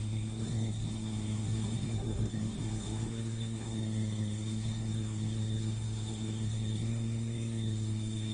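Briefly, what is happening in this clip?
Quadcopter's electric motors and propellers whirring close to the onboard camera in flight.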